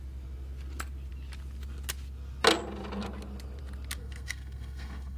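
Light metal clicks of a small hex bit being handled, with one sharp click about three seconds in as the bit snaps into the quick-release chuck of a cordless impact driver.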